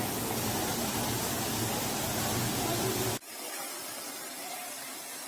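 Water spraying from a burst water pipeline in a tall jet: a loud, steady rushing hiss. Near the end it cuts off suddenly to a quieter, thinner rush.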